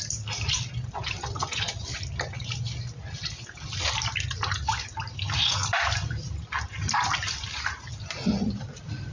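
Raw beef tripe being squeezed and dunked in a plastic basin of water: water splashes and drips and trickles back into the basin in irregular bursts, the loudest splash about five and a half seconds in.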